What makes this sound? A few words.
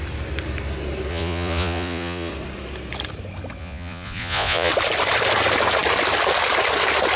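water splashing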